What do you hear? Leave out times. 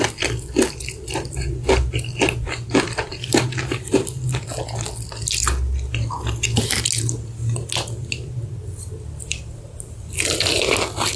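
Crispy fried chicken being bitten and chewed close to the microphone: many short, sharp crunches of the fried coating, in thicker bursts with each new bite, with softer chewing between them.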